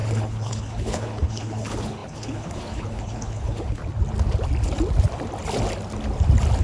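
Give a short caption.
Wind buffeting the microphone in gusts.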